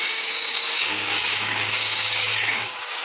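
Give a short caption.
Electric drill boring holes into the base of a cast heron sculpture, running in long stretches with a few brief stops and changes in pitch as the bit works in and out.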